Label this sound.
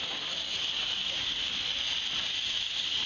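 steam locomotive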